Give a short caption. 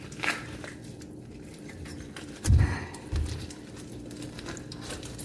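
Skin being pulled from a raw whole chicken by hand on a plastic cutting board: wet squelching and slapping, with scattered knocks on the board.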